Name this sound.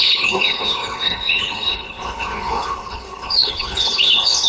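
bird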